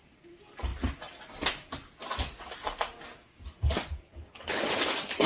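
Plastic grocery packaging and bags rustling and crinkling as items are handled, with a few light thuds of packages set down on a countertop; the crinkling is densest near the end.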